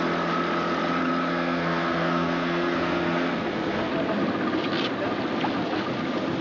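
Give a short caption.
Motorboat engine running steadily at cruising speed, with water noise.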